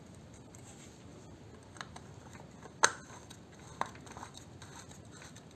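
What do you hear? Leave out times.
Small hand-handling noises: scattered clicks, taps and light knocks of plastic and metal shower-head parts being handled and fitted together.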